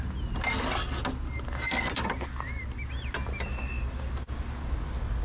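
Wooden field gate being opened and pushed through, its metal latch and fittings clattering in two short rattling bursts, about half a second in and again about one and a half seconds in.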